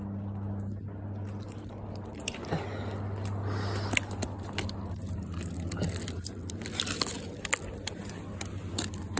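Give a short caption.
A person climbing a pine tree: bark crunching and scraping under hands, shoes and clothing.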